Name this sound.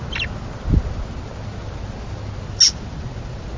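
budgerigar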